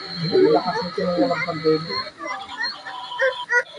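People talking, with a steady high-pitched whine under the voices that cuts off about halfway through, then a couple of sharp clicks near the end.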